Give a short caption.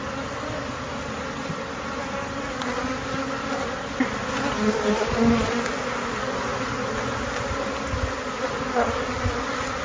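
Steady hum of a honeybee colony from an opened hive while brood frames are lifted out and inspected.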